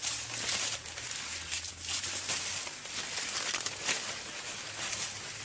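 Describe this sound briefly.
Dry maize leaves and stalks rustling and crackling in short, irregular bursts as corn plants are bent over by hand.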